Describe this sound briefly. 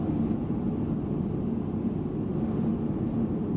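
Steady low rumble inside the cabin of a Boeing 737-500 as it is pushed back from the gate.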